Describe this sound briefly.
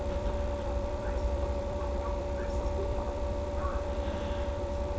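Steady electrical hum with a constant high whine over a low rumble.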